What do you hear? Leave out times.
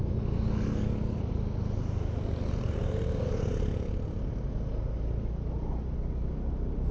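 A vehicle driving on the road: steady low engine and road rumble.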